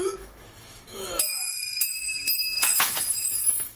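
A short gasping cry, then a bright metallic ringing like a bell, struck about four times roughly half a second apart and ringing on for about two and a half seconds before it cuts off.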